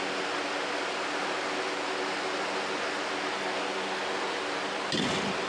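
Steady background hiss and hum throughout. About four and a half seconds in there is one sharp knock of a steel bolt against a metal worktable.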